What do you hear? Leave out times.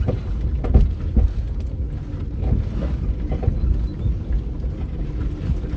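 4WD vehicle driving slowly down a rough bush track: a steady low engine and cabin rumble with scattered knocks and rattles as it goes over bumps.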